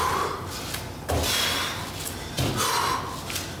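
Bare feet landing on an exercise mat during jumping alternating lunges: four thumps about 1.3 seconds apart, each followed by a breathy gasp or exhale.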